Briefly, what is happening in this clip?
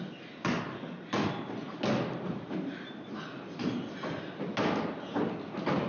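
Basketball being dribbled and bounced on a wooden plank floor.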